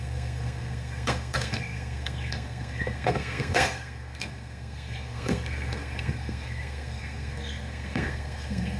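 Several sharp knocks or taps, the loudest about three seconds in, over a steady low hum, with a few faint short chirps.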